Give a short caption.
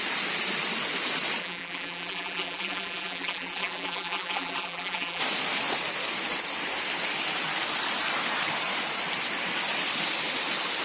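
Shallow rocky forest stream rushing over stones and small cascades, a steady rush of water.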